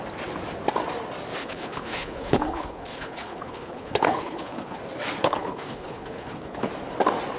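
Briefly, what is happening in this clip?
Tennis rally.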